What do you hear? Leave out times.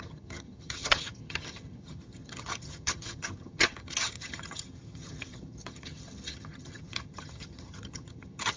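Small hand scissors snipping through drawing paper in short, irregular cuts, with the paper rustling as it is turned between snips.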